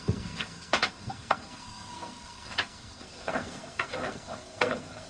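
Irregular metallic clicks and clanks of the tender handbrake being wound off in the cab of LMS Coronation-class steam locomotive 46229 Duchess of Hamilton, over a steady hiss of steam.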